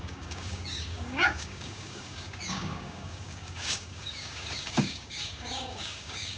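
A puppy whining and yipping in short rising and falling cries. A sharp knock sounds about five seconds in.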